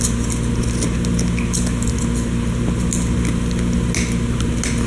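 Chihuahua gnawing a chew bone: irregular small clicks of teeth on the bone, with two sharper clicks about four and five seconds in, over a steady low hum.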